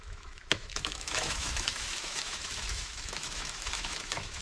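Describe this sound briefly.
Dry tree branches rustling and cracking as a man climbs among them and works at the limbs. Many sharp snaps sound over a steady hiss, with wind rumbling on the microphone.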